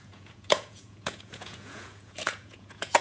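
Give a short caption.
Plastic Speed Stacks sport-stacking cups clacking as they are stacked up into pyramids and swept back down into stacks: quick clusters of sharp clacks, several groups in a row.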